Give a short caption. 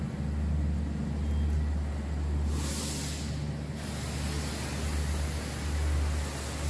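Car-wash equipment.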